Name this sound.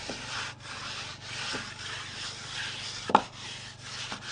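plastering float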